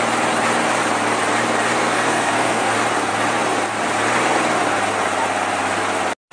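A vehicle engine idling steadily under a constant noisy outdoor background. The sound drops out for a moment near the end.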